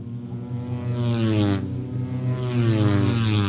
moto three free practice two ... maggotts ... dpa 4060s to Zoom H5 ...